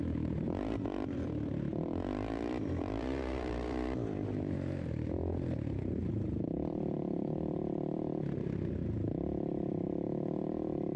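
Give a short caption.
Single-cylinder four-stroke sport ATV engine revving up and down as the quad rides a rough trail.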